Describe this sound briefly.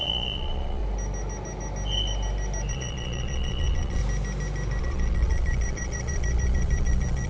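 Train door-closing warning: two high tones.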